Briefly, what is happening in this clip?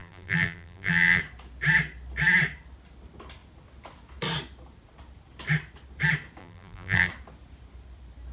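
Heljan model container crane's motors working.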